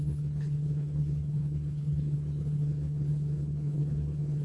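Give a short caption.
Steady low engine hum at idle, heard from inside a car's cabin, unchanging throughout.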